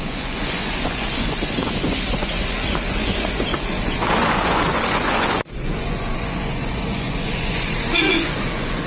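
A car driving along a road, heard from inside the cabin: steady engine and tyre noise. A brief rustle comes about four and a half seconds in, and the sound drops out for a moment just before six seconds.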